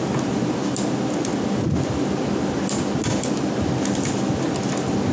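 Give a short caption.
Plastic LEGO bricks clicking and clattering as pieces are handled and pressed onto a build: scattered sharp clicks over a steady low hum.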